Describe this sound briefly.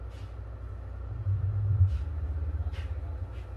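Hot-air rework gun blowing steadily onto the solder paste in a BGA reballing stencil, a constant low rumble of airflow with a faint steady fan tone, melting the paste into new solder balls on the eMMC chip.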